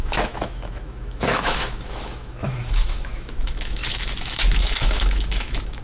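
Foil trading-card pack wrapper crinkling and tearing open as it is handled, in irregular crackles and short bursts, the loudest a little before five seconds in.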